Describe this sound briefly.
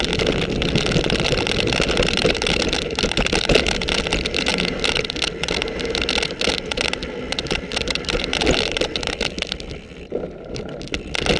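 Mountain bike riding down a dirt forest trail, heard from a camera mounted on the bike: a steady rush of tyre-on-dirt noise with constant rattling and knocks as the bike goes over roots and bumps.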